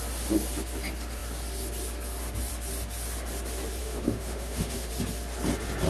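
Small felt pad being rubbed back and forth over a Bakelite radio cabinet: a faint, soft rubbing with a few light knocks.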